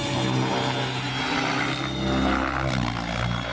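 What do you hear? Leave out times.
Electric Align T-Rex 600E radio-controlled helicopter flying aerobatics: the rotor and motor run with a steady high whine.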